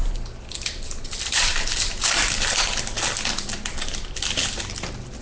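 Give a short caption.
Foil wrapper of a trading card pack crinkling and tearing as it is opened by hand, with cards rustling and clicking in between.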